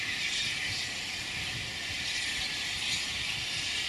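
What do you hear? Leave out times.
Standing train giving a steady hiss over a low, uneven rumble.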